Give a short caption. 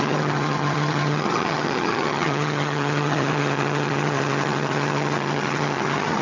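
An Autocar ACX rear-loader garbage truck running with a steady, pitched drone from its engine and hydraulics.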